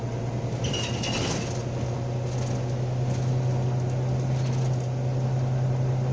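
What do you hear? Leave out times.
Volvo B9TL double-decker bus's six-cylinder diesel engine and drivetrain running under way, heard inside the upper deck.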